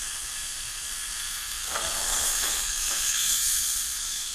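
Steady hiss of a dental suction tip drawing air and rinse fluid from the mouth, growing brighter and airier about halfway through.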